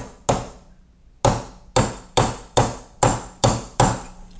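Hammer striking a transfer punch set in a metal mounting-plate hole to mark a new hole: nine sharp taps, two at the start, then after about a second's pause seven more at about two a second.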